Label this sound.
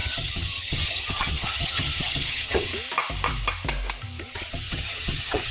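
frying food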